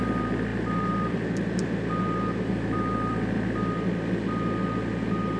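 Bobcat E63 compact excavator's diesel engine running with its travel alarm beeping about once a second, the sign that the tracks are engaged and the machine is tramming.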